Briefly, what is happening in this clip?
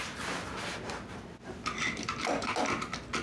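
Irregular metallic clicks and clinks of hand tools and electrical wires being handled at an electrical box.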